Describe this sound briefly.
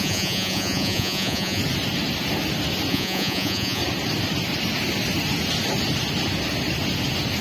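Freight train of open-top wagons rolling past close by, a steady loud noise of steel wheels running on the rails.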